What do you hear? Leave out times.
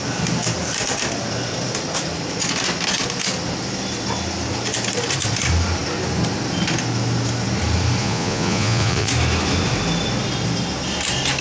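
Packing tape being peeled off the plastic casing of an Epson L3110 inkjet printer, with fingers handling the casing, in sped-up footage. It gives irregular sharp clicks and crackles that come in small clusters.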